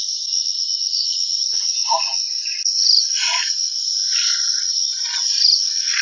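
Steady, faint, high-pitched insect chorus, with a few brief louder notes and soft short noises in the second half.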